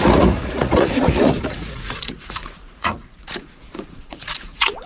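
Kayak paddle working in shallow creek water: splashes and drips of the blade strokes, loudest in the first second or so, then quieter, with one sharp knock about three seconds in.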